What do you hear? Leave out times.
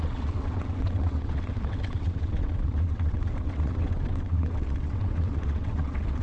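Wind buffeting a handlebar-mounted camera's microphone on a mountain bike moving at speed: a loud, steady low rumble.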